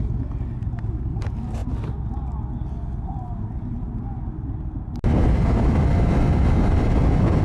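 A low steady rumble with a few faint clicks, then, about five seconds in, a sudden jump to loud wind rush over the microphone and the running engine of a 2024 Kawasaki Ninja 500 parallel-twin sportbike ridden at freeway speed.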